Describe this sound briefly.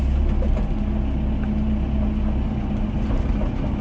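Doosan DX55 mini excavator's diesel engine running steadily with a deep, even drone, heard from the operator's cab as the boom and bucket work into a pile of broken rubble.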